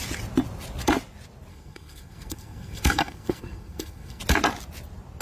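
Large knife chopping through a mutton snapper's head on a wooden cutting board: three hard blows about one and a half to two seconds apart, with lighter knocks between, as the head is split in half.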